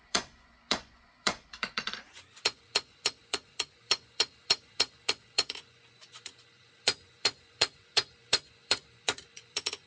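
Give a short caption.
Hand hammer forging leaf-spring steel on an anvil.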